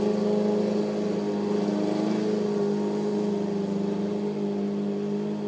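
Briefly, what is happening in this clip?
Lawn-Boy gas mower's two-stroke engine running steadily under load while mowing.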